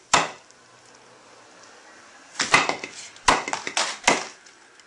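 A pickeroon's pointed forged-steel tip striking and bedding into a small wooden block: one sharp knock, then a quick run of about four more knocks from two and a half seconds in.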